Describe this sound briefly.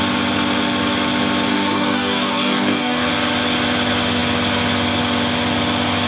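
Challenger II light-sport aircraft's engine and propeller running steadily in flight, heard from inside the cockpit, with small shifts in pitch now and then as the power changes slightly.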